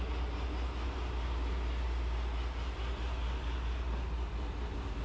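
A loud, steady low machine rumble with an even hiss over it, unchanging throughout.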